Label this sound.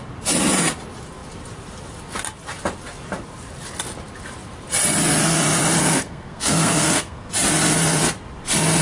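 spray can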